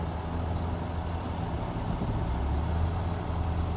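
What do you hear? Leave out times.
Heavy diesel engine of an earthmoving machine running steadily, its pitch and loudness rising and falling under load.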